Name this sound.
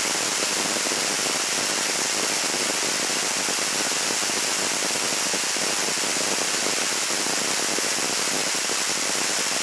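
electric discharge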